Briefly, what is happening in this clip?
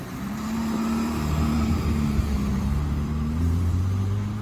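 Cars pulling out one after another and accelerating away, among them a classic Rover P4 saloon and Mk1 Volkswagen Caddy pickups. Each engine note climbs as it revs up and drops again as it passes.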